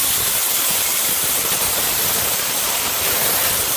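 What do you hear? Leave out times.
Waterjet cutter's high-pressure jet cutting through metal plate, a loud steady hiss.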